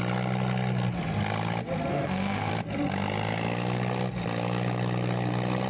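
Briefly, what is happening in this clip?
Eicher 557 and Sonalika 750 tractor diesel engines running flat out under heavy load as they pull against each other in a tug-of-war.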